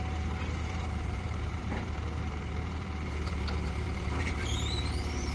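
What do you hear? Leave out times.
Diesel engine of a Hydra mobile crane idling steadily.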